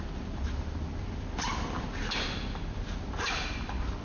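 A taekwon-do student performing techniques: three short, sharp swishes within about two seconds.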